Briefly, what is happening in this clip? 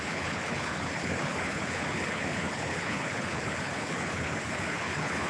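Steady rushing of muddy floodwater, an even, unbroken noise.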